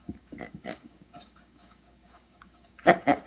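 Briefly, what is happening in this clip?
Squeaker of a green latex pig dog toy sounding in short squeezes as a dog mouths it: a few scattered squeaks.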